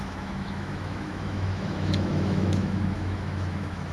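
Steady low hum of a running vehicle engine, swelling slightly in the middle, with a couple of faint clicks.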